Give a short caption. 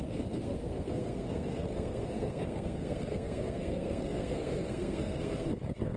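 Low, muffled rush of wind and sliding noise on the GoPro's microphone as the luge sled runs down the packed-snow track at about 30 to 40 km/h, steady throughout with small dips in level.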